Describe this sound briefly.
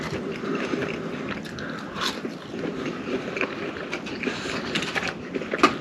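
Close-miked chewing of a fast-food burger: wet, soft mouth sounds with scattered sharp clicks and smacks.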